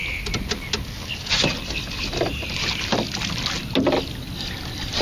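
Water splashing and dripping, with scattered knocks against a small boat's hull, as a clump of weeds is pulled from the water; one sharp knock about three and a half seconds in.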